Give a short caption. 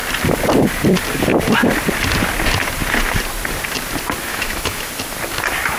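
Mountain bike clattering over rocky, rooty singletrack as heard from a rider-mounted camera: an irregular run of knocks and rattles from tyres, frame and mount.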